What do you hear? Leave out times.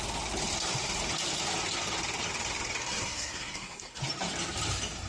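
Heavy diesel engines at work.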